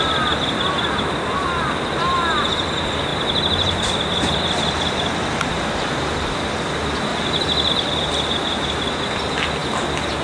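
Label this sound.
crow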